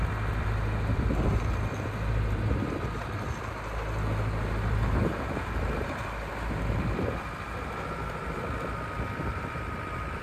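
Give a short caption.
Caterpillar D3B LGP crawler dozer's diesel engine running as the machine travels and turns.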